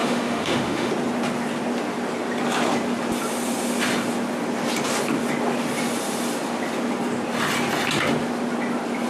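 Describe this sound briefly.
Curtain grommets clacking and sliding along a curtain rod as curtains are pulled along and taken off it: a dozen or so sharp, scattered clicks, with fabric rustling in between.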